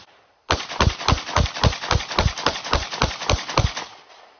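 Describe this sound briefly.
Gunfire.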